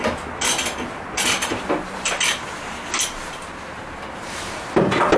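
Metal hand tools clinking and knocking while working at a motorcycle's rear wheel: a string of short clinks about once a second, then a louder clatter about four and a half seconds in.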